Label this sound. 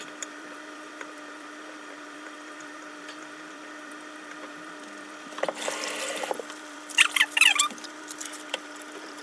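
knife chopping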